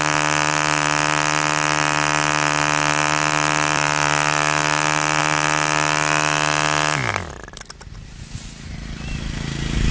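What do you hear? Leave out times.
DC Wildcat 5cc model diesel engine (1949) running steadily on a test bench with its propeller, turning only about 4600 rpm.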